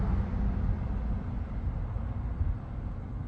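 A pickup truck driving past on the road, its engine and tyre noise fading as it moves away, over a steady low rumble.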